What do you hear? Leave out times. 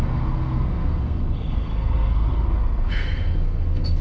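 Mercedes-Benz truck's diesel engine running under way, heard from inside the cab as a steady low rumble.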